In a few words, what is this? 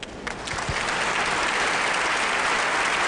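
applause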